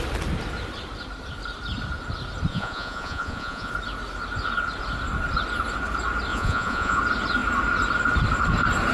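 A locomotive-hauled train approaching from the distance, a steady high whine growing louder as it nears, over a low rumble. Birds chirp repeatedly above it.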